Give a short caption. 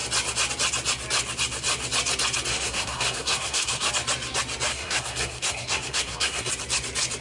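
Fresh ginger root being grated on a metal box grater.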